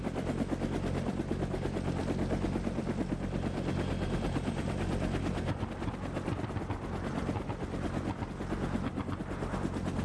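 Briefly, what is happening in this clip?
Super 8 film projector running.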